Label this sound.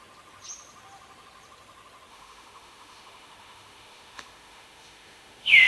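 insects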